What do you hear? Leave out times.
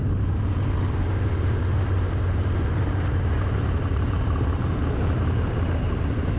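Harley-Davidson Milwaukee-Eight V-twin motorcycle engine running on the road, a deep, steady drone with little change in loudness.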